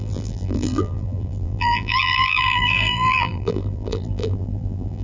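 A rooster crowing once, a single call of about a second and a half that starts about one and a half seconds in.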